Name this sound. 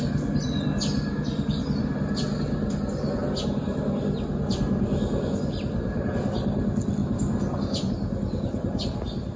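rumble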